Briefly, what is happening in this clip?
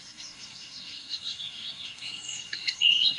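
A small songbird singing.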